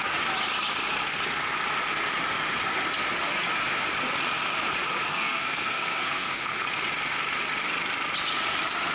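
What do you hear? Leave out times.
Rental go-kart engines (twin Honda GX200 four-strokes) running hard on the track, heard from on board as a steady engine noise.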